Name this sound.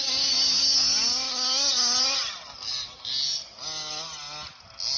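RC car engine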